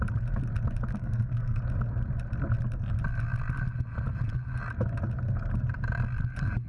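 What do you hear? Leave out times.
Steady low rumble of wind and ride vibration picked up by a GoPro Hero3 on a mountain bike riding a dirt trail, with scattered clicks and knocks from bumps in the track.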